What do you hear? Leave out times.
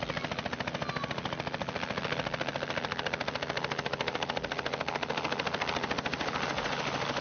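Light two-bladed helicopter running on the glacier landing area, a loud steady engine and rotor sound.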